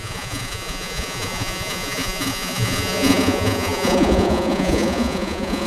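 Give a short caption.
Water system of a Cla-Val 90-01 pressure-reducing-valve test rig being brought up to pressure.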